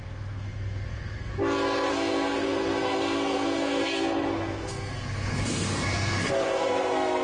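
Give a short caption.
Canadian National freight locomotive's multi-note air horn sounding two long blasts.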